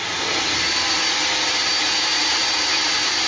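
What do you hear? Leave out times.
Dog grooming dryer running on its low setting: a steady rush of blown air with a motor whine.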